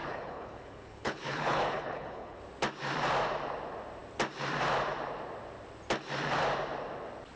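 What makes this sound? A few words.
gunshot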